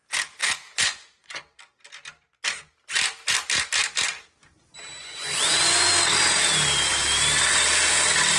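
A string of short clicks and knocks, then, about halfway in, a cordless drill starts and runs steadily, boring a new bolt hole through an aluminum attic-ladder rail, with a thin wavering high whine from the bit in the metal.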